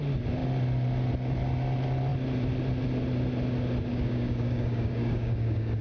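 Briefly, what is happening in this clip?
Sport motorcycle engine, loud through a GoPro's built-in microphone.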